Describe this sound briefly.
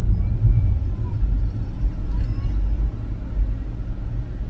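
Car driving along.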